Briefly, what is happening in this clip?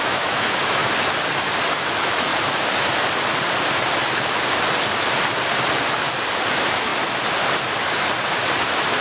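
Water rushing and splashing down a shallow cascade over rock ledges. It is a steady, unbroken rush that keeps an even level throughout.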